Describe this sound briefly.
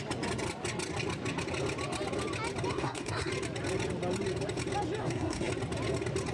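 A steady low engine-like hum under outdoor noise.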